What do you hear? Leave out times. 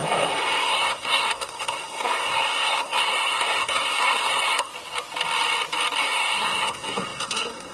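Needle file rasping back and forth in a slot cut through a small steel plate held in a bench vise, stroke after stroke with short breaks between them.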